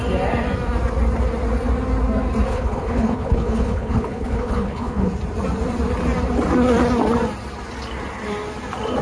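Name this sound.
bee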